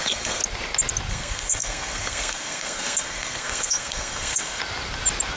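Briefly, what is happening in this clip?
Small birds chirping now and then, short high calls scattered over a steady outdoor hiss, with wind rumbling on the microphone underneath.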